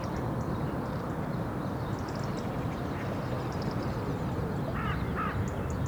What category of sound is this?
Soundscapes > Urban